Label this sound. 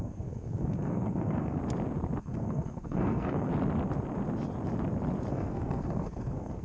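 wind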